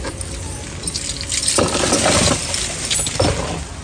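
Recyclables clattering into a recycling bin: a few knocks and clinks, with a rattling clatter about two seconds in.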